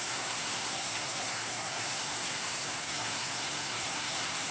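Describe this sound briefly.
Small 600 mm narrow-gauge diesel locomotive running at a steady engine speed as it hauls open passenger wagons slowly along the track, with a steady low hum under a constant noisy rumble.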